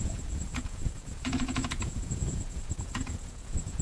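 Keystrokes on a computer keyboard: a few scattered key clicks, with a quick run of several about one and a half seconds in, over a faint steady high whine.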